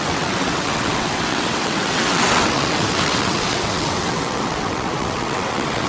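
Ocean surf breaking on a sandy beach: a steady rush, with one wave breaking louder about two and a half seconds in.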